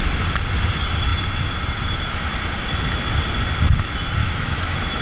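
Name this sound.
wind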